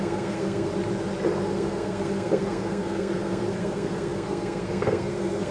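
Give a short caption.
Steady low hum of room tone with a few faint, soft clicks scattered through it.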